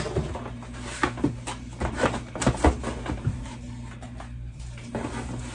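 Cardboard product boxes being handled and set down: a brief rustle at the start, then scattered light knocks and clicks over a low steady hum.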